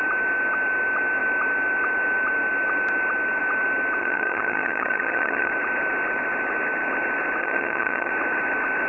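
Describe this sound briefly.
Slow-scan television (SSTV) picture signal in Scottie 1 mode, received weak and noisy on shortwave single sideband.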